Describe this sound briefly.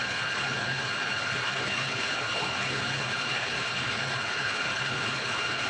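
CNC milling machine spindle running with an end mill cutting a pocket into a pulley: a steady, even machine whine made of several held tones.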